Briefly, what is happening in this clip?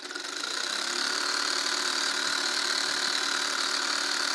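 Homemade steam-engine generator running, its small DC motor spinning a CD flywheel.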